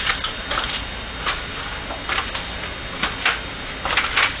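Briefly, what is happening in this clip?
Irregular light clicks and knocks of a corrugated PVC roofing panel being handled and shifted on the roof framing.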